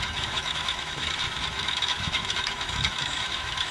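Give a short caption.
Wind gusting on the microphone in irregular low rumbles, over a steady hiss with a faint whine.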